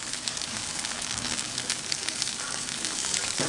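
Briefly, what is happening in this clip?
Oil sizzling with fine, steady crackling under a large beef-stuffed flatbread as it fries on a flat griddle pan.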